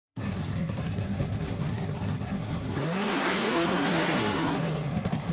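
Classic muscle car's engine revving hard while it spins its rear tyres in a donut, with tyre noise. The sound cuts in abruptly under half a second in, and the engine pitch swings up and back down around the middle.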